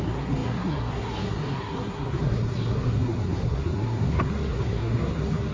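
Steady low rumble of distant road traffic.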